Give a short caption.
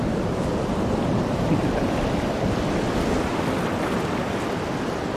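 Small surf breaking and washing over a shallow sandy beach: a steady rush of water that swells and eases slowly.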